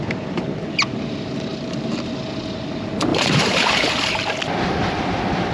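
Water sloshing along the hull of a sailboat under way, with an inflatable dinghy alongside, over a faint steady motor hum. About three and a half seconds in comes a louder rush of water.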